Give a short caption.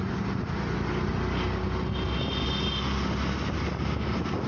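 Moving auto-rickshaw.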